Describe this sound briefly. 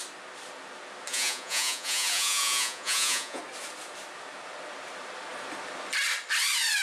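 Cordless driver running in short bursts as it drives screws into wood.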